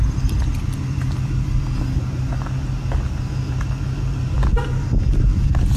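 Car engine running with a steady deep rumble, a few clicks and knocks near the end.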